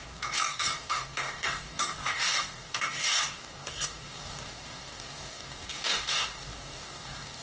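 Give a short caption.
Steel spoon scraping and knocking cooked minced mutton out of a non-stick pot into a frying pan.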